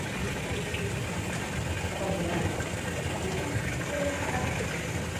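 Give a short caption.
Steady rushing hiss and churning of ground soybean mash boiling in a large vat.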